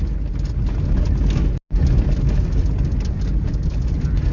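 Vehicle driving along a road: a steady low rumble of engine and road noise, with a brief total dropout just under two seconds in.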